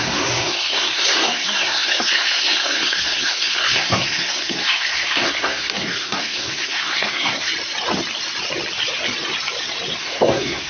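Pork chunks sizzling steadily in hot oil in a wok, with metal tongs clicking and scraping against the pan now and then as the pieces are moved.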